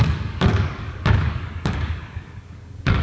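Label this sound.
basketball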